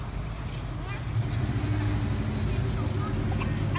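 A motor running: a steady low hum with a thin high whine over it, starting about one and a half seconds in.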